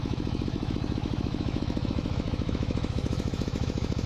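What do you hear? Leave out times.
Homemade engine-driven circular sawmill running, its large blade ripping lengthwise through a big acacia log.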